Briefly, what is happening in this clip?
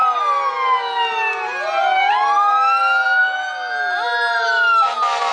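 Fire engine sirens, several at once.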